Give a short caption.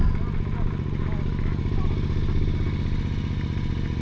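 KTM 950 Super Enduro's V-twin engine pulling away and riding on.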